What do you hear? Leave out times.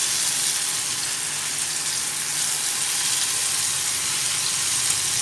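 Stuffed green chillies deep-frying in hot oil in a kadhai: a steady sizzle.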